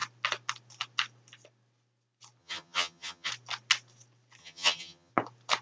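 Tarot cards being shuffled and handled: a quick, irregular run of card clicks and slaps that breaks off briefly about one and a half seconds in, over a steady low hum.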